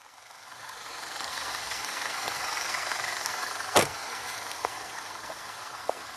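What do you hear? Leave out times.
Car noise rising in from silence.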